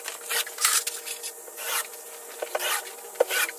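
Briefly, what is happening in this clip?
Light rubbing and scraping with scattered clicks and taps from hands and tools working at the wall boards, over a faint steady hum.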